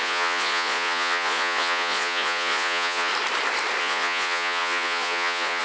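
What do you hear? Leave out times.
Audience applauding.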